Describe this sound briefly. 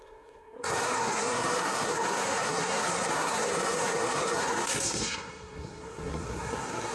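M1 Abrams tanks running, their gas turbine engines giving a steady jet-like whine.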